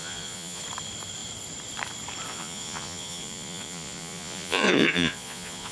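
Steady high-pitched insect drone with faint scattered ticks of footsteps on the trail. About four and a half seconds in, a person gives a short, loud cough.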